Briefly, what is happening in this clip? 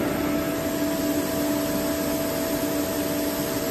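Fini Plus 20 15 kW rotary screw air compressor running steadily under its newly fitted control unit.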